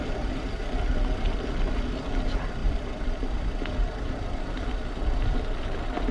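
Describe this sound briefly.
A small motor or engine running steadily, with a few brief knocks.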